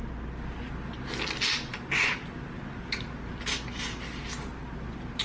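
Close-miked mouth sounds of eating a sauce-coated colossal tiger shrimp: two short, loud wet slurps between about one and two seconds in, then scattered soft smacks and clicks of chewing.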